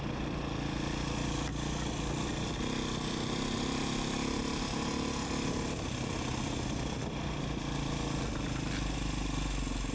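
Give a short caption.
Beta 500RR dirt bike's single-cylinder four-stroke engine running while being ridden. Its pitch rises and falls several times as the throttle opens and closes.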